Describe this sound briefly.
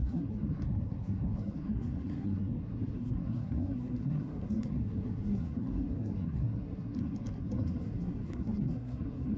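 Steady low rumble of a passenger train running along the track, heard from inside the carriage.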